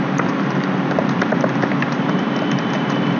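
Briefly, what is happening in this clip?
Computer keyboard typing: scattered, irregular keystrokes over a steady low hum.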